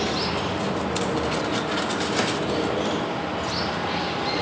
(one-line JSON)
{"title": "West End Colony, Block A, Moti Bagh, New Delhi, Delhi, India - 07 West End", "date": "2016-01-26 17:56:00", "description": "The calm ambiance of a West End Colony with planes flying above it.\nZoom H2n + Soundman OKM", "latitude": "28.57", "longitude": "77.16", "altitude": "246", "timezone": "Asia/Kolkata"}